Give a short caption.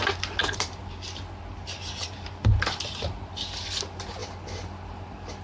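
Paper die-cut and a sheet of black card being handled: dry paper rustling and small clicking ticks.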